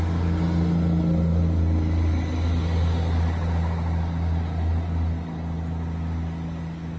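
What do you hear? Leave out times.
Diesel trains' engines.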